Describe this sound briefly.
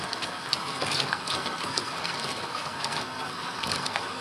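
Hot water running steadily and splashing over a deer skull as it is rinsed clean.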